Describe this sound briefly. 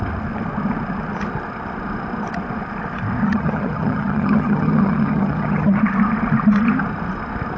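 Muffled underwater sound picked up by a camera held below the surface: an irregular low rumble that swells louder several times, with scattered faint clicks.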